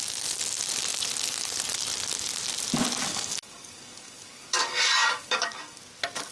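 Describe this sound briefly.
Mutton omelettes sizzling steadily in oil on a flat iron tawa.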